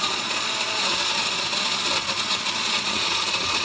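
Countertop glass blender running steadily at speed, grinding blue crab bodies and shells into a paste.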